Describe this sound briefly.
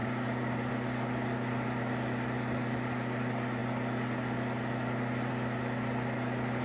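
A steady low hum with a faint hiss, holding level without change.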